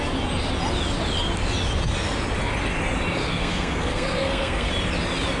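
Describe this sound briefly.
A flock of birds chirping noisily in the trees, a dense run of short falling chirps over steady background noise.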